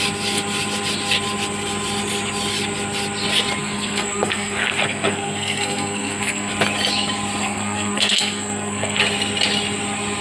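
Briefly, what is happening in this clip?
Hand-held wire brush scrubbing a fresh stick weld on a cast-iron tractor rear axle housing: rapid, continuous scratching strokes of steel bristles on metal, cleaning slag off the bead. A few sharper knocks break in, and a steady hum runs underneath.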